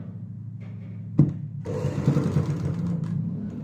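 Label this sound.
sewing machine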